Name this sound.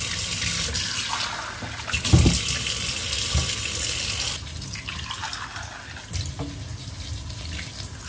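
water tap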